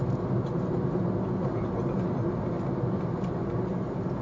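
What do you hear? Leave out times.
Steady rumble of a car's engine and tyres on the road, heard from inside the cabin while driving.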